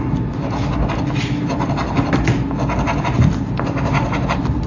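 A coin scratching the coating off a Cash Explosion 10X scratch-off lottery ticket in quick, repeated short strokes.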